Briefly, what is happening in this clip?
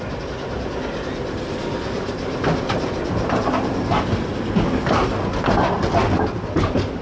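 Tatra T3 tram running slowly round a curve and up to a stop, a steady rolling rumble that grows louder as it nears.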